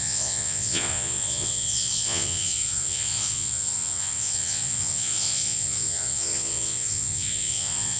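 Steady, high-pitched trilling of insects, unbroken throughout, with scattered short bird chirps over it.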